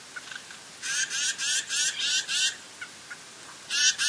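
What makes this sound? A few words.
bird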